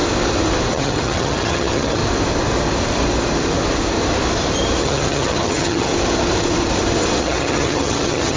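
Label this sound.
room noise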